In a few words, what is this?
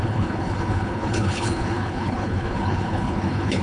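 kitchen fan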